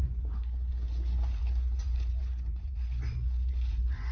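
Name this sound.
rustling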